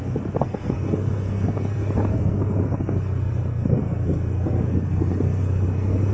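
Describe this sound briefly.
Motorcycle engine running steadily while riding, with wind rushing over the microphone.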